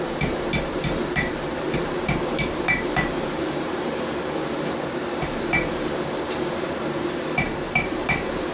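Hand hammer striking a glowing drawknife blade held in tongs on an anvil, hot-bending it into a curve: ringing metal blows, about nine in a quick run, then a couple more after a pause and three more near the end, over a steady low hum.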